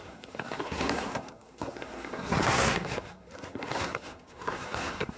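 Plastic tarp rustling and crinkling in irregular bursts as it is pulled and smoothed down over an air conditioner's outdoor condenser unit, loudest about two and a half seconds in.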